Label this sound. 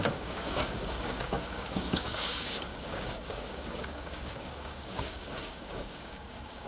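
bedding rustle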